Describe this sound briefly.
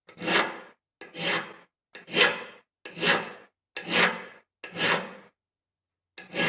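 Flat hand file rasping back and forth across a small rusty metal part of an old gas lighter held in a bench vise. A few light scrapes come first.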